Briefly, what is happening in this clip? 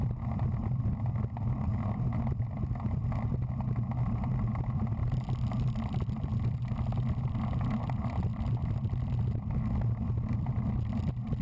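Wind rushing over a moving action camera's microphone, with tyre and road noise from riding in a bunch of racing road bikes: a loud, steady, deep rumble that does not let up.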